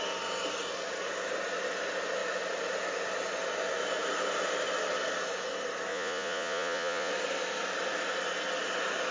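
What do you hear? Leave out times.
Handheld Rusk hair dryer running steadily, a continuous whoosh of air with a low motor hum, blowing across a board of wet thinned paint.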